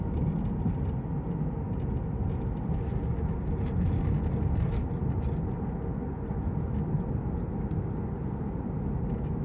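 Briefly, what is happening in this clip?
Kia car driving at a steady pace, heard from inside the cabin: a continuous engine hum mixed with tyre and road rumble, holding steady with no sharp changes.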